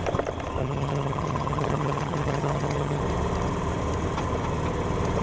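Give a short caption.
Golf cart engine running as the cart drives along.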